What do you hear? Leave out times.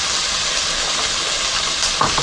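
Meat sizzling steadily in a tabletop electric grill pot as it cooks.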